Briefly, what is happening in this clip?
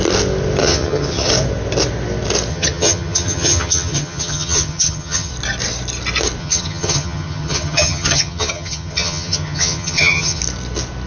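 Close-up eating sounds: irregular chewing and crunching of mouthfuls of food, mixed with a metal spoon clinking and scraping on a ceramic plate. One sharp click stands out late on.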